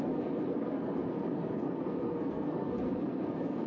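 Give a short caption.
Steady drone of an Airbus A320-214's CFM56 turbofan engines and the airflow, heard inside the passenger cabin in flight. It is loud and even, with a deep rushing hum.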